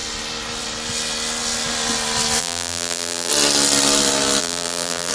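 Engine and propeller of a Nieuport 28 RC scale model plane in flight, a steady drone that grows louder as it passes, peaks a little past the middle, then fades while dropping slightly in pitch.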